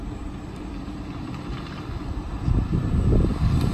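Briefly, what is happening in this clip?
VDL Citea electric city and regional buses at stops and on the road: a steady low hum from buses standing by.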